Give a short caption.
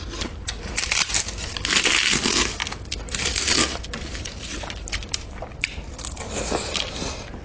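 Close-up eating sounds: fingers mixing soft paneer bhurji and rice on a brass plate, with many small clicks and moist smacks from chewing.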